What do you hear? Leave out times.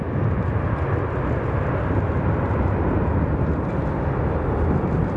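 Airbus A380-861 climbing out after takeoff, its four Engine Alliance GP7200 turbofans at takeoff power: a steady, deep jet roar.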